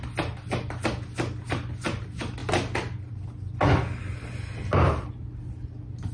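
A deck of tarot cards being shuffled by hand, a soft riffling click about four times a second. Midway come two sharp knocks about a second apart, then only a few faint ticks.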